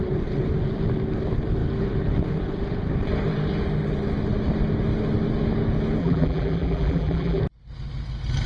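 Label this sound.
wind noise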